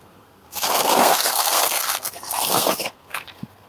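Plastic packaging crinkling and rustling loudly as a bagged set of bangles is handled, starting about a second in and lasting about two seconds, followed by a few light clicks.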